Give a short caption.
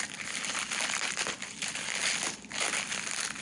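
Plastic packaging crinkling as a toy figure is unwrapped from black plastic and bubble wrap. The crinkling is steady.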